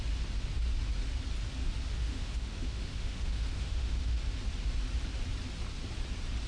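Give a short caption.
Steady hissing noise with a low rumble underneath, unchanging throughout.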